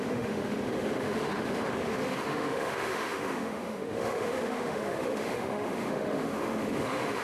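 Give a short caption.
Several modified drag-race motorcycle engines running loudly together.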